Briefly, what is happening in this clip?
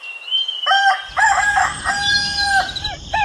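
Chickens and a rooster calling repeatedly.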